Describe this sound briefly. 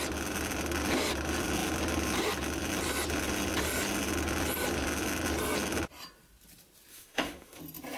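A drill press runs with a countersink bit cutting into holes in a steel saw-blade knife blank.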